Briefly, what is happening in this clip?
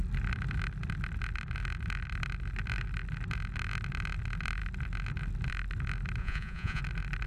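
Wind rushing over a bicycle-mounted camera's microphone as it rides in a pack of road bikes, a steady loud rumble with tyre and road noise.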